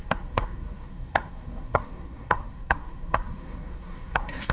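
Chalk tapping and scraping on a blackboard as words are written: about ten sharp, irregular taps, roughly two a second, over a low room hum.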